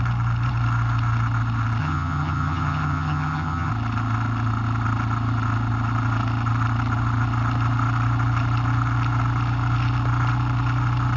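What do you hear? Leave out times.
Honda Transalp motorcycle engine running steadily at cruising speed, with wind and road noise.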